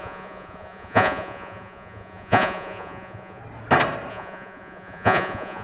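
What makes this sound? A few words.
pile driver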